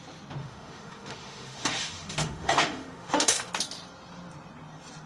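A cluster of loud knocks and scrapes about halfway through, over a steady low hum.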